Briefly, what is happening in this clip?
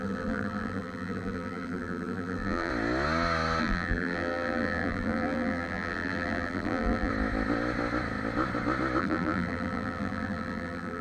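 Honda CRF150R dirt bike's single-cylinder four-stroke engine running on the trail, its pitch rising and falling several times as the throttle is opened and eased off.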